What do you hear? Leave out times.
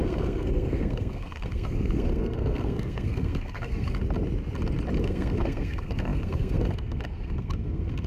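Wind buffeting a helmet camera's microphone while a mountain bike descends a rough dirt trail at speed, with the rattle of the bike over the ground.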